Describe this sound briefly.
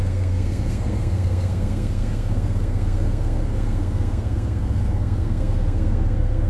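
Ship's machinery running with a steady low drone, heard on the open deck.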